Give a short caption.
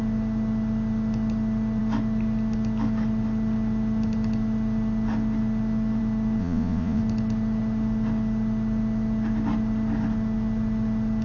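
Steady electrical hum with about a dozen faint computer clicks spread irregularly through it, from a mouse and keys being worked while files and a slideshow are opened.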